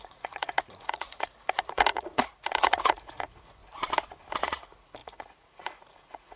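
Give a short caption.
Footsteps swishing through tall grass, with irregular rustles and clicks of gear and clothing.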